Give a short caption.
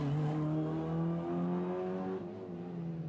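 A Group A Peugeot 205 rally car's engine driven hard through a slalom. The revs climb and drop sharply again and again as it accelerates, brakes and shifts between the cone chicanes.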